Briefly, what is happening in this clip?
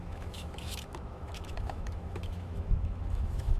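A thin clear plastic water jug being handled, its sides crinkling and clicking now and then.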